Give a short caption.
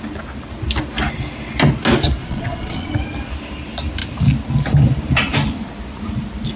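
Soft clicks and taps as meat-stuffed aubergine pieces are set into a metal baking tray.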